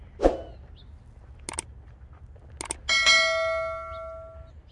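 A knock and a few sharp clicks, then one strike of a bell-like piece of metal that rings on with several clear tones and fades over about a second and a half before cutting off.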